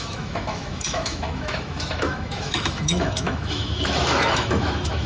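Hand socket ratchet wrench clicking in short runs as a bolt on a car's gearbox is turned, with metal tool clinks. A louder, faster run of ratcheting comes about three and a half seconds in, over a steady low hum.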